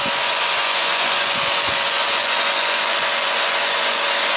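Steady cabin noise of an Aquila AT01 light aircraft in flight: its Rotax 912 engine, propeller and rushing air make a constant loud hiss with two faint steady tones running through it.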